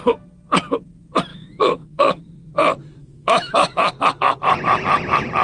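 A voice makes short, breathy bursts, about one every half second at first, then quickening to about four a second over the last couple of seconds, with a steady hiss underneath near the end.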